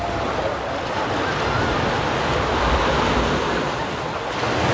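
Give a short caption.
Sea surf washing on the shore, with wind on the microphone.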